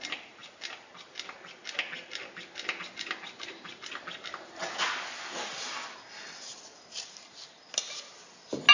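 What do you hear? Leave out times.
Hand primer plunger on a 12-valve Cummins 5.9 (6BT) fuel lift pump being worked over and over, with faint repeated clicks and a sucking sound as it draws fuel to prime the fuel system.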